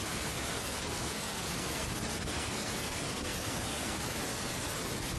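Steady, even rushing noise inside the cabin of a Cessna 172, its four-cylinder engine and propeller idling on the ramp.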